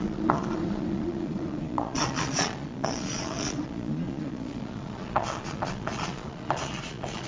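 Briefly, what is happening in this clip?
Pencil writing on a sheet of paper: short scratchy strokes in quick runs, with pauses between words.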